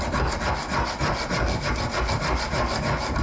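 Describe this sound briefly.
Hacksaw cutting a metal spindle, rapid back-and-forth strokes.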